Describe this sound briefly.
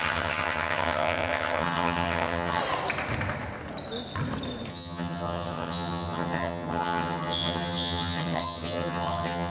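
Basketball game sounds in a gym: a ball bouncing on the hardwood floor with repeated knocks, under players' and spectators' voices and shouts.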